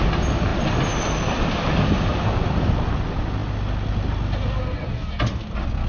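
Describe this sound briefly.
Mini bulldozer's engine running steadily.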